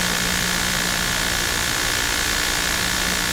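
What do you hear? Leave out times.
Steady hiss with a faint low hum and no distinct events: the background noise of an old film-to-video transfer with no live sound.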